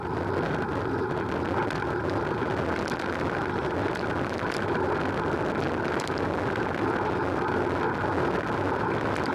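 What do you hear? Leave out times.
Steady rush of tyre and wind noise from a bicycle-mounted camera riding along a street.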